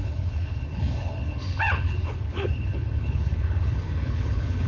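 Newborn puppies squeaking: two short, high whimpers, one about one and a half seconds in and a smaller one just after, over a steady low rumble.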